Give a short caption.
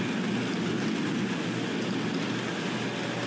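N-scale model trains running on track: a steady, hissy whir of the small locomotive motors and wheels on the rails.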